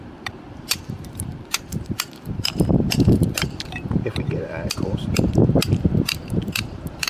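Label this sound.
hammer and chisel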